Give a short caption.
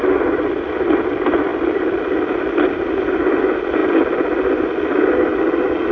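Shortwave receiver hiss and static on the 10 MHz time-signal frequency, with the WWVH time station barely audible under the noise because the daylight path is too long in sunlight.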